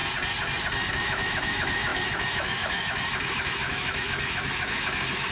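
Electric starter cranking a 420cc single-cylinder small engine in a steady, even rhythm, about six beats a second, without it catching and running. The engine won't start, which the owner puts down to a spark plug he found bent in and re-gapped.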